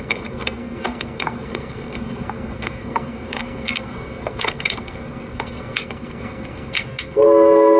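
Light clicks and taps of hands working plastic water-valve fittings behind an RV toilet, then, about seven seconds in, a loud steady horn starts up, several tones held together as a chord: the sawmill's horn signalling the end of the lunch break.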